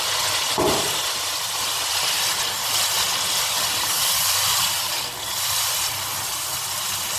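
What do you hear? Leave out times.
Baby octopus and cuttlefish sizzling steadily in hot oil in a pot as tomato passata is poured in and stirred with a wooden spoon.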